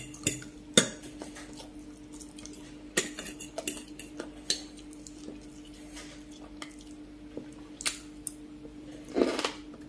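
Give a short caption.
Close-up eating sounds: chewing and biting on rice, vegetable curry and crunchy cucumber-and-tomato salad.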